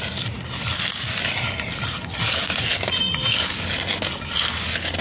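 Fingers crushing crisp fried dried red chillies against a steel plate: irregular small dry crackles and scratches.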